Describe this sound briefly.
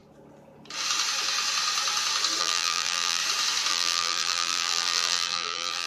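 The small 3-volt electric motor and gear drive of a popsicle-stick Theo Jansen walking machine running as its legs walk.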